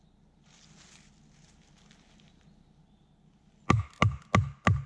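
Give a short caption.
TOPS Bushcrafter Kukri 7.0 machete splitting wood: a brief rustle.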